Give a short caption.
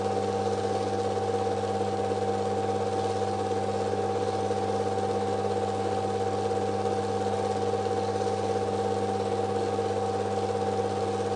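Film projector running: a steady, unchanging mechanical whir over a constant hum.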